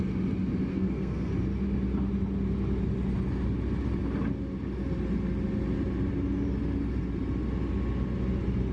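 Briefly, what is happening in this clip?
Kobelco SK200 hydraulic excavator's diesel engine running steadily under working load as the machine digs and swings, its note strengthening and easing repeatedly.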